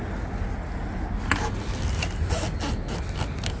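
Travel trailer entry door being unlatched and pulled open, with a few light clicks and scraping of the latch and door. A steady low rumble sits underneath.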